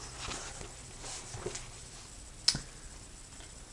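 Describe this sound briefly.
Handling noise.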